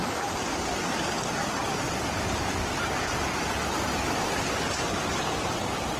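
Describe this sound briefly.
Small surf breaking and washing up over a sandy shore, a steady wash of water.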